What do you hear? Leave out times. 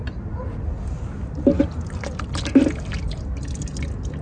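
Metal ladle clinking and knocking against a large metal cauldron and a porcelain bowl while stew is ladled out, with broth pouring into the bowl.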